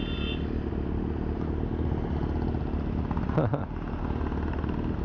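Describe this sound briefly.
Kawasaki ZX-6R's inline-four engine idling steadily at a standstill.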